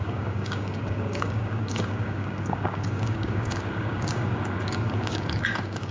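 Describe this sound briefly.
A person chewing and smacking mouthfuls of rice and curry close to the microphone, with many short wet clicks. A steady low hum runs underneath.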